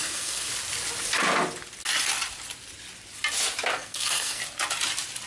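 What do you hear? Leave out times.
Shovel scraping and clanking against a steel wheelbarrow tray as soil is scooped into it: a run of irregular scrapes and metallic knocks.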